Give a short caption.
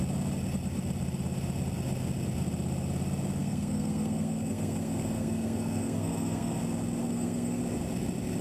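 Winged sprint car engine at racing speed, heard loud from a camera mounted on the car itself. Its pitch rises and falls as the driver lifts and gets back on the throttle round the oval.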